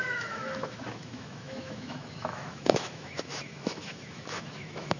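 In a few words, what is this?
rooster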